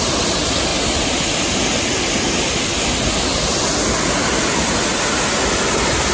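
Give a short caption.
Large waterfall crashing onto rocks and a pool, a steady, even rushing of water that does not let up.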